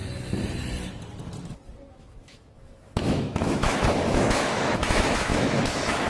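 A string of red chain firecrackers (saravedi) catches about three seconds in and goes off at once in a fast, unbroken run of loud cracks.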